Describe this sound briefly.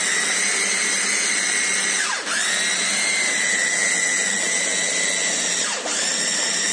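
Electric meat chopper with its motor on top of the bowl, grinding chicken, flour and egg into meatball paste.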